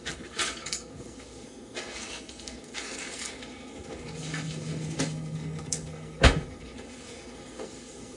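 Kitchen handling noises: a packet's plastic wrapper crinkling and a few light clicks, a low hum for about two seconds, then one loud sharp knock about six seconds in, like a cupboard door or pot being set down.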